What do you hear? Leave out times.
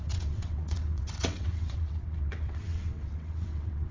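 Paperboard box being handled on a tabletop: scattered taps, rubs and short scrapes of cardboard against hands and table as it is pressed and slid, over a steady low hum.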